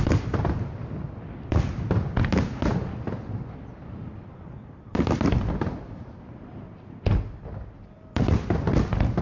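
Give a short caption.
Aerial fireworks shells bursting in rapid volleys: dozens of sharp bangs in quick clusters.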